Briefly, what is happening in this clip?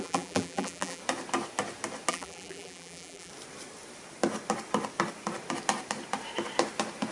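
Plastic credit-card edge dabbing and scraping acrylic paint onto paper.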